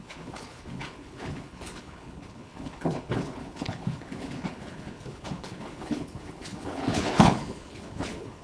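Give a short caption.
Five-week-old golden retriever puppies moving about on a rubber floor mat among plastic toys: scattered small clicks and taps of paws and claws.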